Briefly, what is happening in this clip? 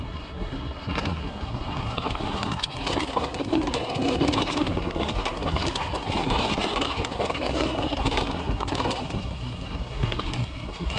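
Mountain bike ridden over a rocky trail: wind buffeting the microphone, tyres rolling over stones and the frame and parts rattling in many short knocks.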